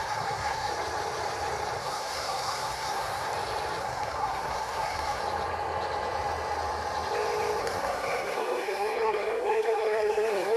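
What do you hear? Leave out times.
Electric motors of a Huina RC excavator whining steadily as it swings and lowers its boom.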